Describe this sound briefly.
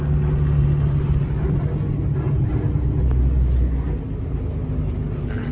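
Hino RG230K coach under way, its engine and running gear giving a steady low rumble and hum.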